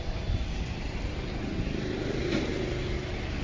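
Steady low rumble of outdoor background noise, with no distinct events.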